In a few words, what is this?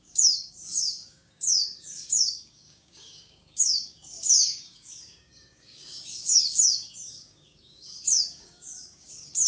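white-eye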